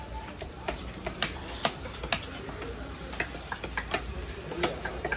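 Knife blows chopping a large fish on a cutting block: sharp knocks at irregular intervals of about half a second, over faint market chatter.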